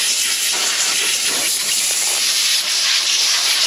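Compressed-air blow gun with a long nozzle blasting rust dust out of a truck's steering knuckle hub bore: a loud, continuous hiss with short dips.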